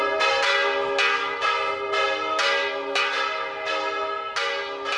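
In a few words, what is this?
church bell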